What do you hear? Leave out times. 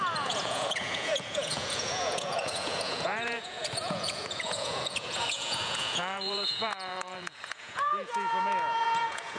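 Indoor basketball game sounds: a basketball bouncing on a hardwood court, with players and coaches calling out on and around the court.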